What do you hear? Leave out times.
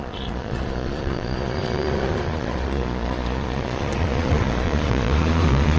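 A vehicle driving along a road.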